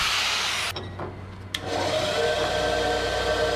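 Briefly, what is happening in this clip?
A steady low hum.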